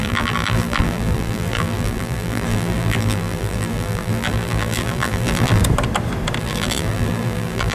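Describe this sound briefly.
Clicks and taps of a torque screwdriver working the retention-bracket screws of a TR4 CPU socket as they are loosened.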